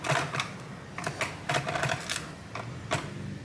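Irregular light clicks and taps of a Phillips screwdriver and fingers on a laptop's plastic bottom cover as the first screws are worked on.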